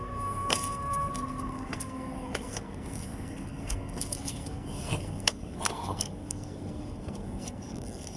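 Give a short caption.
Scattered small clicks and scrapes of fishing tackle being handled, over a low steady background hum.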